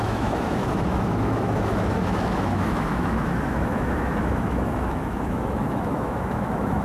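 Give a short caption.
Two diesel locomotives running together as they approach slowly: a steady low engine rumble.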